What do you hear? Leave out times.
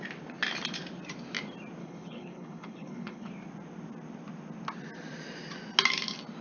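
Light metallic clicks and scrapes of a thin pick and a screwdriver working on a scrap kitchen tap.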